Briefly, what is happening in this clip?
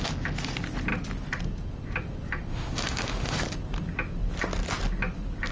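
Paper rustling and crinkling with scattered small clicks and ticks, as scrapbook pages and clippings are handled.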